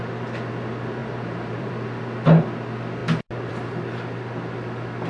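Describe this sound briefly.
Steady hum of a room air conditioner.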